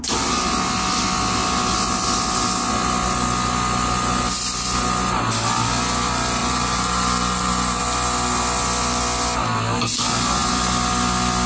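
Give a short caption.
Small battery-powered airbrush compressor of the RIBO/I-Beautee TM80S kit running with a steady motor hum, air hissing out through the airbrush as it sprays.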